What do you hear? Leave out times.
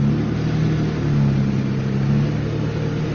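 Side-by-side UTV engine heard from the cab: a low pulsing idle.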